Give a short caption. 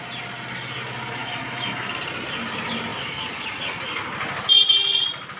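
A motor vehicle's engine running, growing louder as it comes nearer.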